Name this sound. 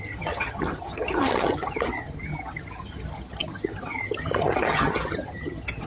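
sea waves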